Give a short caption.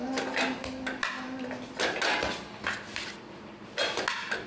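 Metal dough scraper chopping through dough and knocking on a marble counter, and dough pieces dropped into the metal pan of a balance scale, giving irregular sharp clacks and clanks.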